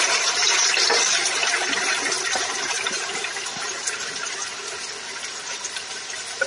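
Chicken broth poured from a saucepan into a hot frying pan of chicken, potatoes and carrots, a splashing, hissing noise that fades away steadily over several seconds as the pour ends. A few light clicks near the end.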